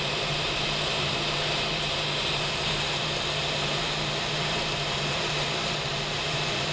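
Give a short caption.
Handheld gas torch burning steadily as it heats the copper-to-brass joint of a ball valve for sweat soldering, with a steady low hum underneath.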